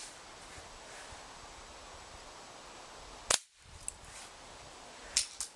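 A pellet from a break-barrel air rifle strikes an old Compaq Presario laptop's keyboard with one sharp crack a little under three and a half seconds in, knocking keys out. A few lighter clicks follow over the next two seconds.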